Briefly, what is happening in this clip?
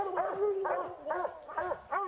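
A pack of bear hounds barking at the base of a tree, several at once in fast, rhythmic tree barks: the sound of hounds baying a black bear they have treed.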